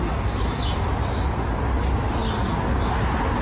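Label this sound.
animal chirps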